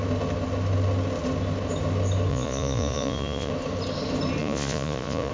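Outdoor background: a steady low hum like a distant engine, with faint high bird chirps in the middle and a brief burst of noise about four and a half seconds in.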